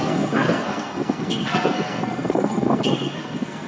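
Street traffic, a motor vehicle running close by, under the overlapping chatter of a crowd of protesters, with two short high hisses about a second and a half and three seconds in.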